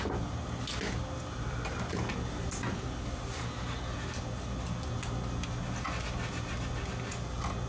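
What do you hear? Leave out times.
Small metallic clicks and ticks of a screwdriver and screws working on a cassette deck's sheet-metal mechanism.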